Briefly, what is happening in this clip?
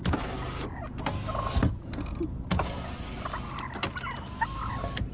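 Wild turkeys calling with short clucks and yelps close beside an idling car, over the engine's low steady hum.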